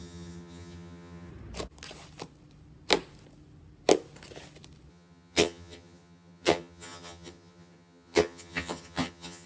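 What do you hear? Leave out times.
Hands squeezing, stretching and poking soft pink slime, giving sharp sticky pops and crackles as air pockets in it burst.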